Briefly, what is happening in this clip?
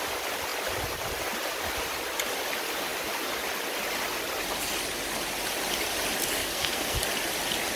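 Steady rushing of flowing stream water, with a few faint clicks of a metal spoon against a plate.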